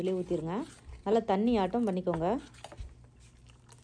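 A woman speaking for the first two and a half seconds. After that come faint soft sounds of a steel ladle stirring thin neer dosa batter in a steel pot.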